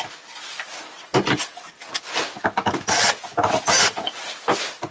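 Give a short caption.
Cordless drill-driver backing screws out of a plywood frame in short, irregular bursts, mixed with rubbing and clatter from parts being handled.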